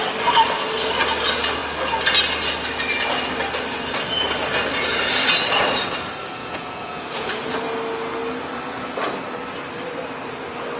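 Volvo EC240CL tracked excavator working on a heap of concrete rubble: clattering, crunching and high metallic squeals over its steady engine for about six seconds, then mostly the engine running, with a little more clatter near the end.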